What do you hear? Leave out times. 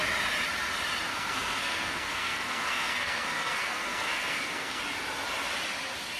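Freight train passing, its wagons rumbling and clattering over the rails.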